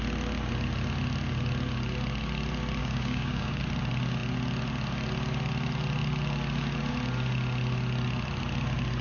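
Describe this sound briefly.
Gas-powered string trimmers running steadily while cutting tall, overgrown grass.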